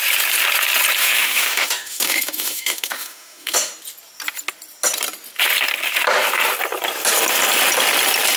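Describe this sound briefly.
Lumps of wood charcoal clinking and clattering against each other and the metal as they are dropped by hand into a sheet-metal charcoal stove, in spells of clatter with short pauses between.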